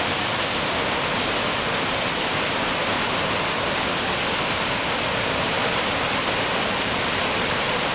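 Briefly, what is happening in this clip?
Large waterfall pouring into a rocky gorge: a loud, steady rush of falling and churning white water.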